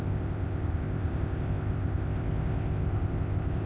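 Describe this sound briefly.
Engine and road noise heard from inside a moving vehicle.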